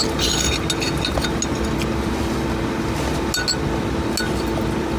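Metal spoon clinking and scraping against a clear plastic bowl while eating, with a few sharper clicks in the second half.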